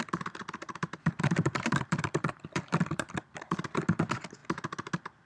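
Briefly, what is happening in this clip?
Typing on a computer keyboard: a quick, irregular run of key clicks.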